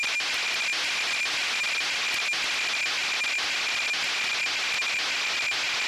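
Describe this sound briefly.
Radio receiver static from a satellite downlink on the 70 cm band: steady hiss with a steady high beat tone from the satellite's carrier.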